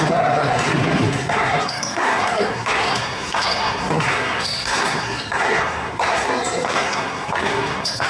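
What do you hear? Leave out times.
Indoor floorball game: players calling and shouting over repeated sharp clacks of plastic sticks and ball hitting sticks, floor and boards, with the echo of a large sports hall.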